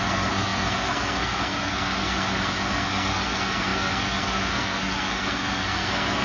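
Electric fan running steadily, a low even hum with a faint rush of air, blowing across a tank of water to drive a surface current.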